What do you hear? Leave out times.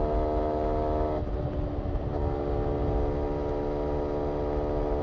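Yamaha YZF-R125's single-cylinder 125 cc four-stroke engine through a full Akrapovic exhaust system, heard onboard while riding.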